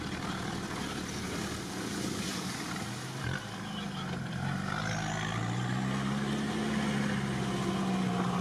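Off-road vehicle engine under load, heard from inside the cab while it drives through water, with its pitch climbing about three and a half seconds in and holding higher through the rest, over a steady wash of noise.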